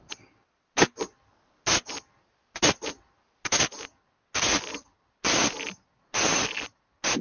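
Metallic jingling in about nine shakes roughly a second apart, each running a little longer than the last, with a bright high ring.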